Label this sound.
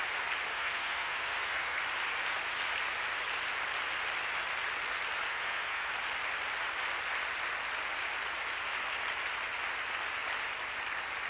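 applause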